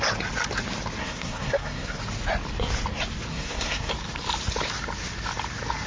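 German Shepherd puppies scuffling together, giving short soft whimpers and grunts among scattered clicks and knocks, the sharpest two just after the start.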